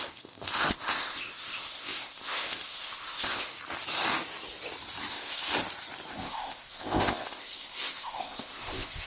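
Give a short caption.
Dry chopped sugarcane and grass forage rustling and crackling as it is tossed and mixed by hand, in irregular handfuls.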